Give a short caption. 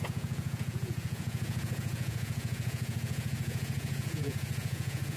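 A small engine running steadily close by, a fast, even low thumping that does not change speed.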